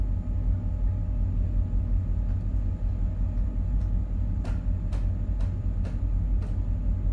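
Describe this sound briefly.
Heavy truck engine running steadily with a low rumble, plausibly the tow truck powering the winch as it pulls the car out.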